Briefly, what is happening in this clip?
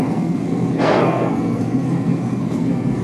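Steady, loud low rumble with a hum.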